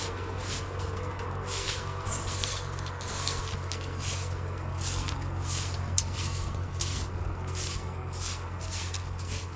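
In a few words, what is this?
broom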